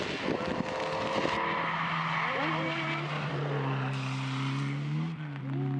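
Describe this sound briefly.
Rally car engine at speed on a wet stage, coming closer.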